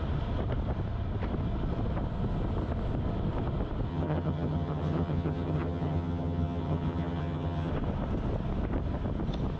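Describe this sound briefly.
Steady wind rushing and buffeting over the microphone of a camera mounted on a road bike moving at about 20 to 30 mph.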